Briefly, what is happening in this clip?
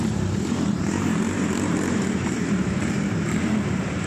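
Air-cooled single-cylinder four-stroke engine of a big-bored Honda Titan (70 mm piston, 222 cc) running loudly and being revved as the motorcycle pulls away. It gradually fades into the distance.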